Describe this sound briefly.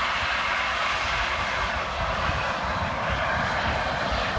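Jet-powered hoverboard flying overhead.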